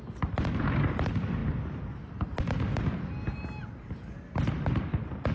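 Fireworks display: aerial shells bursting in sharp bangs, about nine of them in quick clusters of two or three, over a steady low rumble.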